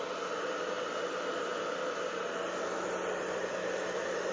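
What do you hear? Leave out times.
Handheld Rusk hair dryer running steadily, a continuous whoosh of air with a low motor hum, blowing across a board of wet thinned paint.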